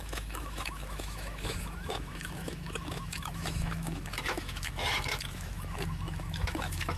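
Eating and serving sounds: chewing, with scattered clicks of a metal spoon against the metal food tray, over a low steady rumble.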